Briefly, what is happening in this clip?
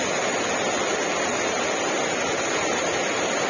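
Steady rain falling, an even hiss with no rise or fall.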